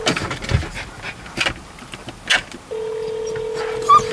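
Phone ringback tone heard from a mobile phone while a call rings out. The tail of one ring is heard at the start, then a steady ring of about two seconds from about three seconds in. Several short clicks and a brief sharp scuff near the end sound over it.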